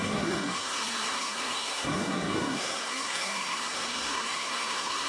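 Jet engine of a jet-powered school-bus dragster running with a loud steady roar and a high whistling whine, the roar swelling deeper three times.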